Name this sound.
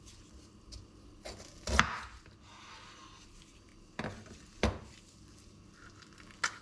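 knife chopping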